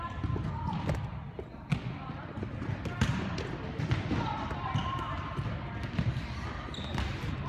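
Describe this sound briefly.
Balls bouncing and thudding on a gym floor in an echoing hall, about a dozen irregular impacts, with background voices.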